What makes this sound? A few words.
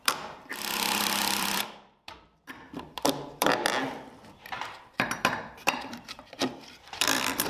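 hammer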